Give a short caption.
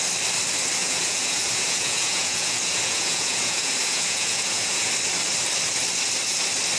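Heavy rain pouring down, a steady dense hiss with no break or change.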